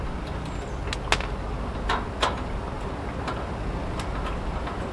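Scattered light metallic clicks and ticks, about seven in all, the sharpest about one and two seconds in, as a hand screwdriver works the fastenings of a console connector out of a steel switch front panel. A low steady rumble lies underneath.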